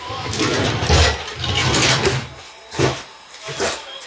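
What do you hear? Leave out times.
Small items and their packaging being handled and put down on a table: irregular knocks, clicks and scraping.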